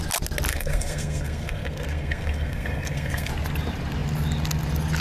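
Packing tape and a small rocket being handled against a toy car: a few sharp clicks and snaps in the first half second, then faint scattered ticks over a steady low hum.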